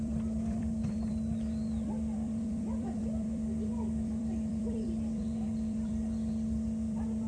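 A steady low hum, as of machinery, with faint distant voices mixed in.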